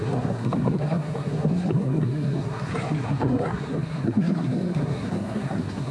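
Wind buffeting the microphone over water sloshing against a fishing kayak's hull, with scattered sharp little ticks and splashes.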